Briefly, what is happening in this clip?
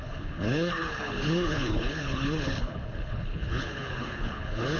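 Yamaha motocross bike's engine revving hard and dropping back again and again as it is ridden around a dirt track, heard close up from the rider's position.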